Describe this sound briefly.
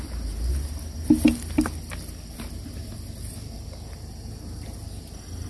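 Soft handling noise as a mesh fish trap is lifted off a plastic basin of water.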